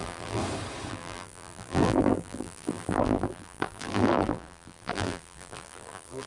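Corrugated tar-and-fibre roofing panel being slid and pushed into place over wooden rafters: four short scraping bursts, about a second apart.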